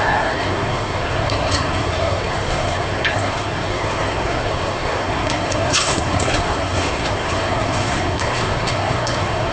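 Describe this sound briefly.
Close-up wet eating sounds: rice and kadhi pakora squished and mixed by hand on a plate, with soft squelches and scattered sharp mouth clicks and smacks of chewing, a few of them louder.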